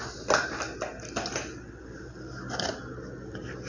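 Handling noise as the phone is moved about: a few short scrapes and clicks, the loudest about half a second in and another near three seconds, over a faint steady hum.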